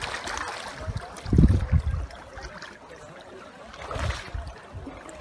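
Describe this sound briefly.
Small waves lapping and splashing against a rocky lake bank, with low rumbling gusts of wind on the microphone.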